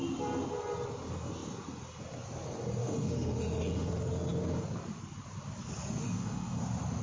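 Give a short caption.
Roadside traffic on a busy city avenue.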